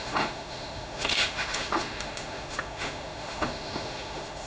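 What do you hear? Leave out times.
Pages of a thick hardcover comic omnibus being turned by hand: a string of short, faint paper flicks and rustles at irregular intervals.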